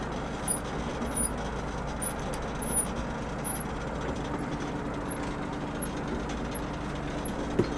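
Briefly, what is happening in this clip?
Fishing boat's engine running steadily.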